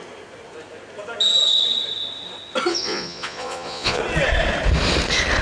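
A short steady whistle blast about one and a half seconds in, typical of a referee's whistle restarting a futsal match. From about three and a half seconds in, faint knocks of the ball being kicked on a hardwood sports-hall floor and players' footsteps, with the hall's echo.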